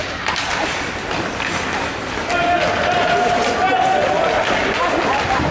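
Ice hockey play after a faceoff: scattered sharp clacks of sticks and puck on the ice in a rink. Voices shout, with one long held call in the second half.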